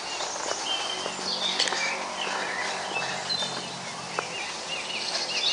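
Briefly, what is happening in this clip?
Woodland birdsong: several birds singing and chirping, with short overlapping trills and calls, over a faint low background hum.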